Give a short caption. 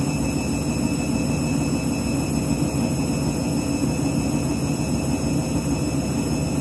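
Front-loading washing machine's motor and drum running with a steady whir that holds one pitch while the drum turns through thick foam. Too much detergent has left the drum full of suds, and suds lock is holding the spin back so it never speeds up.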